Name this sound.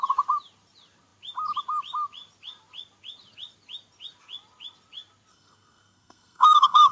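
zebra dove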